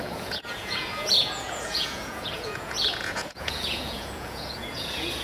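Small birds chirping and calling in a zoo aviary, short high chirps scattered throughout over a background murmur. The sound drops out briefly twice.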